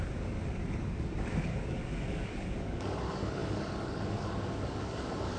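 Steady low rumble of wind on the microphone and a small motorboat out on the water, with a brighter hiss joining about two and a half seconds in.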